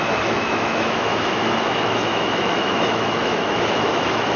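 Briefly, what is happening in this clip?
R160B subway train standing at the terminal platform with its doors open. Its onboard equipment gives a steady, loud running noise.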